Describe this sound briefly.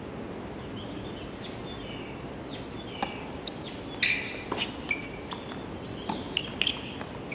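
Tennis ball being struck by racquets and bouncing on a hard court during a serve and rally.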